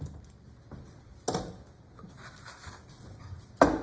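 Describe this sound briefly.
Small bar clamps being worked loose from a wooden press block.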